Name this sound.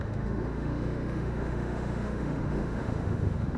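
scooter engine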